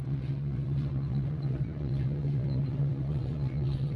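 Motorcycle tricycle's engine running with a steady low drone, holding an even speed with no revving.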